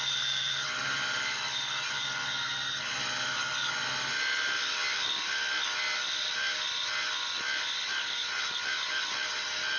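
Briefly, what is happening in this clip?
Benchtop band saw running steadily, its blade cutting curves in a hardwood board.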